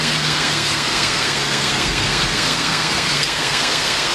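Steady rain, an even hiss that holds at one level throughout.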